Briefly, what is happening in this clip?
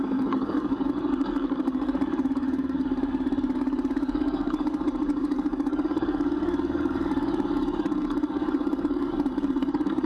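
Motorcycle engine running steadily at low speed.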